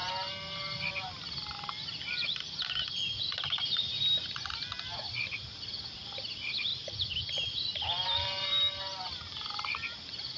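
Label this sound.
animal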